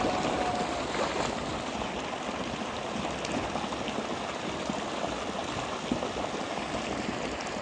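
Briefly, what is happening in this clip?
A steady jet of water gushing from the wall of a concrete fish pond and splashing into its shallow water.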